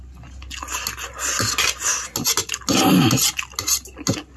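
Close-miked eating of chow noodles: chewing and slurping, with sharp clicks of cutlery against the plate and a brief voiced hum about three seconds in.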